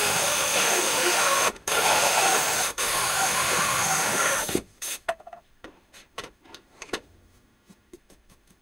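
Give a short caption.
Cordless drill working on a round MDF lid: a few short runs.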